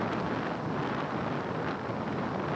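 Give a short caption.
Loud, steady wind rush blowing over the microphone of a moving two-wheeler, mixed with the ride's road noise.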